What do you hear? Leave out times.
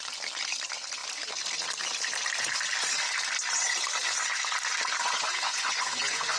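Chicken leg quarters sizzling and crackling as they fry in hot oil in a wok.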